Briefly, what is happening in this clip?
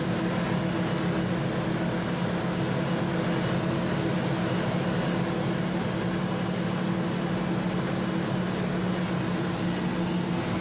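Twin Detroit Diesel 12V-71T two-stroke diesel engines of a Wabco 333FT motor scraper running hard, heard from inside the cab.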